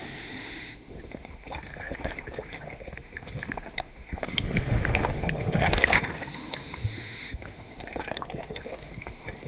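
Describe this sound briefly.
Scuba regulator breathing heard underwater.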